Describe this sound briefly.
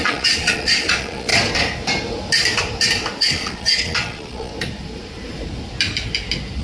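Metal spatula clanking and scraping against a wok in quick, irregular strikes during stir-frying, over the steady roar of a high-flame gas wok burner.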